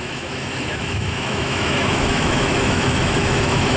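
Steady rushing noise of aircraft engines on an airfield, swelling over the first couple of seconds and then holding level.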